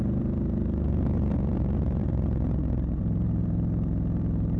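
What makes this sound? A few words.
motorcycle engine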